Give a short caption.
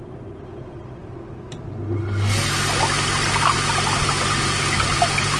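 Electric motor-driven circulation pump running, with a steady low hum, sending water through a hose into a plastic tub where it churns and splashes with air bubbles.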